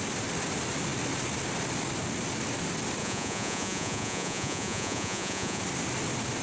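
A steady, even rush of water, like heavy rain or floodwater pouring, cutting off abruptly shortly before the end.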